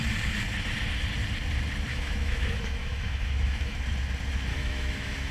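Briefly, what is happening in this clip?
Small motorcycle or scooter engine running and pulling away, its pitch climbing a few times as it picks up speed. Steady wind and road rumble on the microphone run underneath.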